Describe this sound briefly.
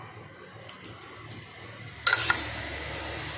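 Steel spoon scraping and clinking against a stainless steel bowl and mixer-grinder jar as mango cubes are scooped across.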